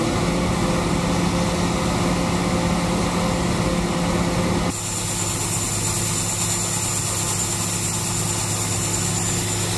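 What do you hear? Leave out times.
Laverda M310 combine harvester's engine running steadily.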